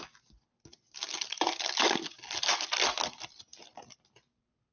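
Foil wrapper of a 2020 Donruss football card pack being torn open and crinkled by hand. The crackling starts about a second in and lasts about two seconds, then trails off into a few scattered crinkles.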